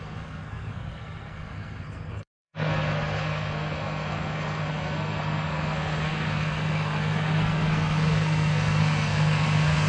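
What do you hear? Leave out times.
John Deere 8360R tractor's diesel engine running steadily under load while pulling a six-bottom rollover plow, growing louder as it comes closer.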